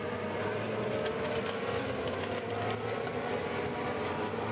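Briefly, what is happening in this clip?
A pack of Legends race cars running at speed on a dirt oval, their Yamaha motorcycle engines howling together. Several engine notes overlap, each rising and falling in pitch as the cars lift and accelerate.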